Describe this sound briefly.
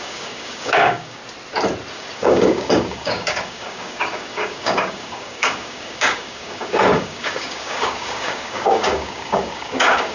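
Irregular wooden knocks and clicks as a freshly steamed rib is pressed into a wooden boat frame and clamped in place.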